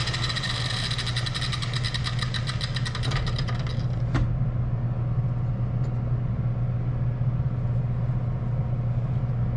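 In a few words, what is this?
power tool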